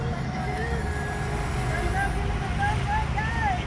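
A faint voice talking over a steady low rumble.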